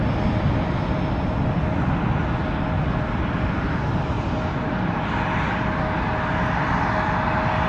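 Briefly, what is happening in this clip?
Airbus A350-900's Rolls-Royce Trent XWB jet engines at takeoff thrust during the takeoff roll.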